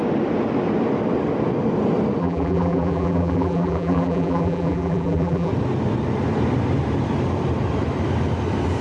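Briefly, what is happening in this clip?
Nagano Electric Railway electric train rumbling through the underground tunnel as it approaches the platform: a steady low rumble.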